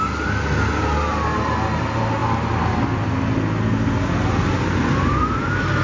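MAZ fire engine's siren on a slow wail: it climbs to a peak just after the start, falls slowly for about four seconds, then climbs to a second peak near the end. A steady low traffic and engine rumble runs underneath.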